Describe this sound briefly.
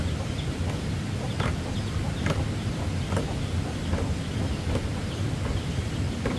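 Small bird chirping rapidly.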